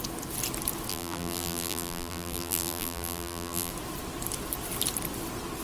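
Chopsticks working through a stir-fry on a plate: faint, irregular light clicks and soft rustling over a low steady room hum.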